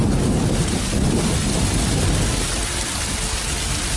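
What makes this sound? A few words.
thunderstorm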